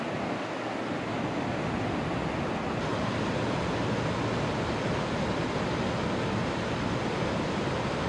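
River rapids and small falls: a steady rush of white water. The deepest part of the rumble drops away near the end.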